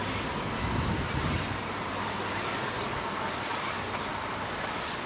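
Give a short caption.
Steady outdoor rushing noise with no single clear source.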